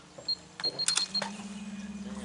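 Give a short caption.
A few clicks and short high beeps.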